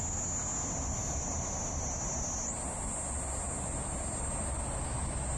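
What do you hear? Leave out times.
A chorus of insects making a steady high-pitched drone that shifts pitch abruptly a couple of times, over a low rumble.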